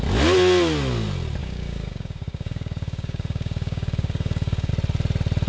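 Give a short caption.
BMW G310R's single-cylinder engine running steadily.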